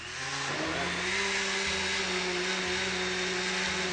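Countertop blender motor switching on and running, its pitch rising over the first second or so as it comes up to speed, then holding steady while it blends a milky drink mix.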